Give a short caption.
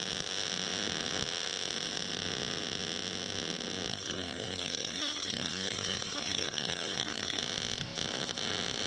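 Electric welding arc crackling and hissing steadily through one long bead.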